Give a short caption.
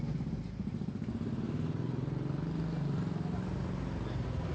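Motorcycle engine running close by, a loud low rumble with an even pulse.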